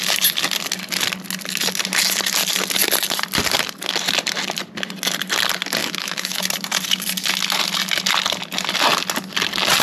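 Foil wrapper of a Bowman Chrome trading-card pack crinkling and tearing as it is worked open by hand, with one sharper crack about three and a half seconds in.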